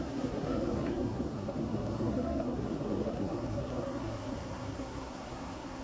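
Twin-engine jet airliner climbing out after takeoff: a loud, steady jet-engine rumble that swells about half a second in and then slowly fades as it climbs away.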